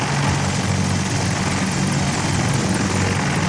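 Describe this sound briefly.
AH-64 Apache attack helicopter running on the ground with its twin turboshaft engines and main rotor turning: a steady, loud rotor beat under a thin high turbine whine.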